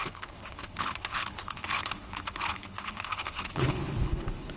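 Rubik's Clock being speed-solved: a rapid run of sharp clicks as its pins are pushed and its wheels spun. About four seconds in, a loud knock as the clock is set down and the hands slap the Speed Stacks timer pads to stop it.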